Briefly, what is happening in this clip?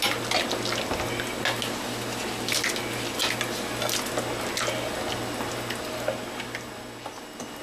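Light, irregular clicks and taps of a utensil against an enamelled pot as cornmeal mixed with water is poured into boiling coconut milk and stirred fast so it won't lump.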